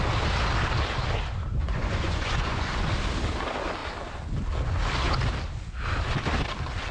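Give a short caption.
Skis scraping over firm, icy snow through a run of turns, the hiss swelling loud with each turn and dipping briefly between them, with wind buffeting the microphone.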